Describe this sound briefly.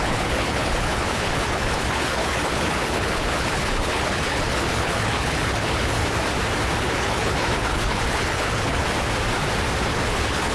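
Water pouring continuously down the walls of the 9/11 Memorial reflecting pool, a man-made waterfall: an even, unbroken rushing hiss.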